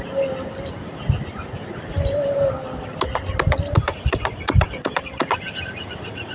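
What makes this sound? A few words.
clicks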